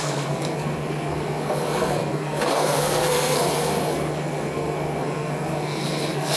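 Plastic toy cars being set off and rolling across a tiled floor: a click at the start, a rasping whirr of wheels about two seconds in that fades over a second or so, and another burst of whirring near the end, over a steady low hum.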